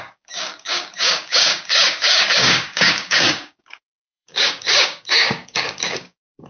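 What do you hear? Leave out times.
Ridgid 18-volt cordless driver driving screws through metal brackets into MDF panels in several runs that start and stop.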